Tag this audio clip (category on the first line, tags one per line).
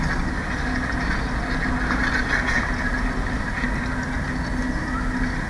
Soundscapes > Nature
nature
data-to-sound
soundscape
field-recording